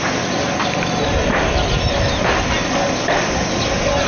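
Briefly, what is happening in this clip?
Steady high-pitched insect buzz.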